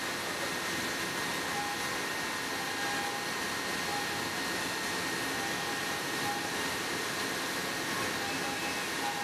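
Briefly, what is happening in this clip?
Sugar cane factory machinery running: a loud, even rushing noise with steady whining tones on top, which change a few times.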